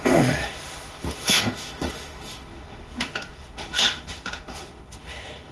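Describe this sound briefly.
Tire spoon and screwdriver clinking and scraping against a wheel rim while a tire bead is pried over it: irregular metal clicks and short scrapes.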